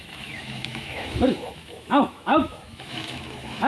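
A man's voice calling four short, sharp commands to a working elephant, each a single shouted syllable.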